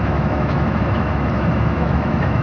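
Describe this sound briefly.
SANY SR150C rotary drilling rig's diesel engine running steadily while it crawls on its tracks along a steel trailer deck, with irregular clanks and knocks from the track plates.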